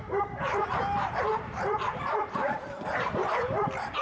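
Dog barking in a fast, steady string, about two to three short barks a second.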